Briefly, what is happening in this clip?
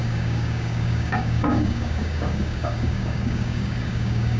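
Vehicle engine idling steadily.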